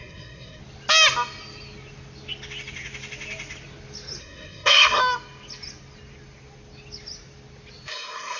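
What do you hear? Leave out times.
Forest wildlife sounds.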